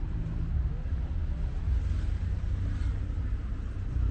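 Steady low rumble of street traffic from the road alongside, with faint voices of passers-by.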